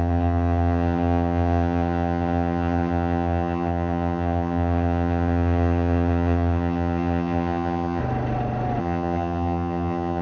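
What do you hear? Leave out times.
ATV engine running steadily at an even throttle while the machine rolls along a gravel trail, with a high whine that drifts slightly up and down in pitch.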